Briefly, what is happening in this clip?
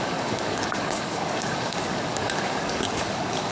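Fish-fillet knife cutting a fillet from a smallmouth bass on a flat rock, giving scattered sharp clicks and ticks. Behind them runs the steady wash of a creek.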